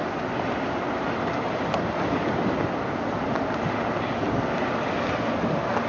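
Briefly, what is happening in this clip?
Steady outdoor background noise.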